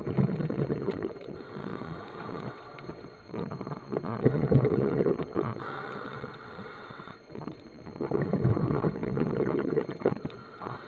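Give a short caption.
Scuba diver breathing through a regulator, recorded underwater.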